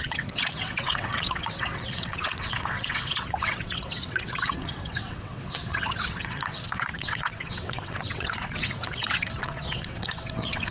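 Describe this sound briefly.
Water splashing and sloshing in a plastic basin as hands wash pieces of catfish, with sharp slaps and drips.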